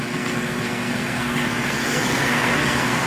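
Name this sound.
background noise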